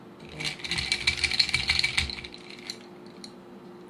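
Wooden hand spice mill being twisted over food: a run of rapid, crunchy ratcheting clicks starting about half a second in and lasting about two seconds, followed by a few faint ticks.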